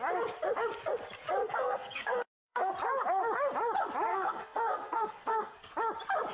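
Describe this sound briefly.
Several hunting hounds baying and barking over one another without a break, calling at the base of a tree: the tree bark that signals a treed black bear.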